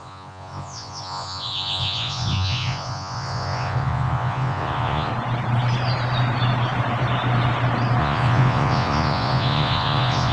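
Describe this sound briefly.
Several songbirds singing and chirping in woodland over a steady low hum.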